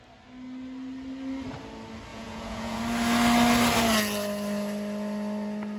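Rally car coming up the road at speed and passing close by about four seconds in. Its engine note drops in pitch as it goes past, then runs on steadily as it heads away.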